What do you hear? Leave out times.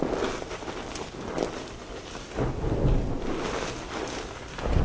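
Hands squeezing and crushing loose, crumbly gym chalk powder: dry crunching and crumbling in about four slow squeezes, each starting with a soft thud, with sharp little crackles on top.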